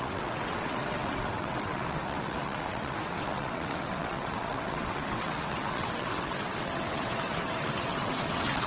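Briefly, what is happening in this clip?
Muddy Indus floodwater rushing through a breach in a low stone wall and spilling over the stones: a steady rushing of water.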